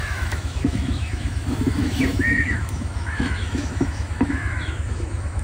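Crows cawing over and over, about one call a second, with a few sharp knocks in between and a steady low hum underneath.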